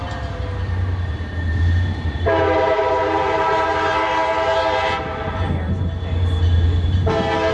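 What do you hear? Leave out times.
Diesel locomotive's multi-chime air horn sounding a series of long blasts, five in all with pauses between.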